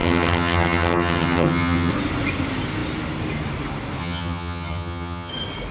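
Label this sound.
train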